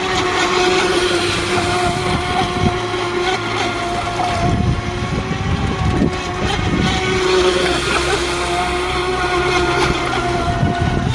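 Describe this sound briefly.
Electric RC speedboat with a 1620 KV 36 mm brushless motor on a 4S battery, running at speed across the water: a steady, high motor whine that wavers slightly as the boat turns, with a hiss that swells several times.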